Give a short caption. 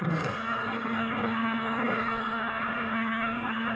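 Electric stand mixer running steadily with a constant motor hum, its twin beaters working eggs into brioche dough.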